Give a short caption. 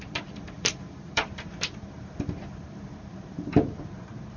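Boxer puppy's teeth and claws clicking and tapping against a glass door in an irregular run of sharp clicks.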